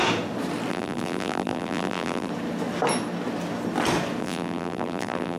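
Hard plastic side cover panel of a portable inverter generator being fitted back on and screwed down: a few sharp knocks and clicks, the loudest just after the start and more around two and a half and three and a half seconds in.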